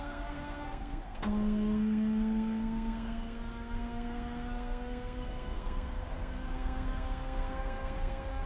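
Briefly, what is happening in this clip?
Race car engine heard from inside the cockpit, pulling hard with its pitch climbing slowly.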